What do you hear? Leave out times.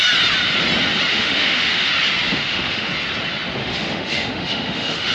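Black-tailed gull colony calling: many gulls mewing and crying over one another in a steady, dense din.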